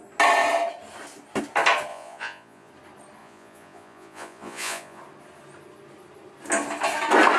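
Steel panel radiator clanking and scraping against its wall brackets as it is hung and lifted off again, in several separate bursts of metallic clatter, the longest near the end.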